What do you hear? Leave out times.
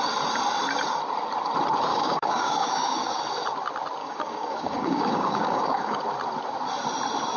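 A scuba diver breathing through a regulator, heard through the camera housing underwater.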